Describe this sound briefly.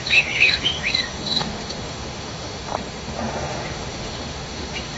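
Red-whiskered bulbuls singing.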